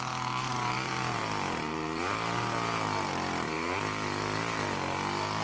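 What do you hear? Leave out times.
Chainsaw cutting up a felled birch trunk, its engine revving and bogging as it works through the wood.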